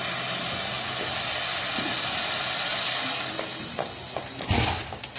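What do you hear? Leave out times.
Consumer ground fireworks: a fountain hissing steadily.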